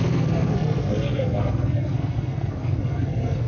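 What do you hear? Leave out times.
Steady low rumble of running vehicle engines, with faint voices over it.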